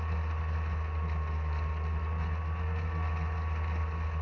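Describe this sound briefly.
Outboard motor of a stock outboard racing hydroplane running steadily at low speed, heard close up from the boat's own deck: a loud, even low hum with a thin steady whine above it.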